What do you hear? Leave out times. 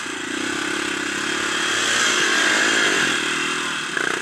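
Dirt bike engine heard from on the bike, revving up and down with the throttle on a rough dirt trail, with clatter and knocks from the bike over bumps.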